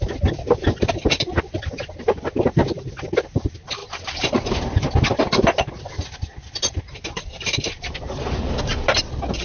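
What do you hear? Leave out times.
Irregular clicks, knocks and clatter of white plastic refrigerator shelves and parts being handled and pulled out of an empty fridge, with some scraping.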